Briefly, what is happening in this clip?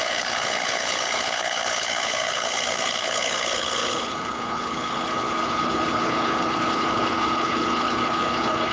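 Milling machine spindle running with a steady whine.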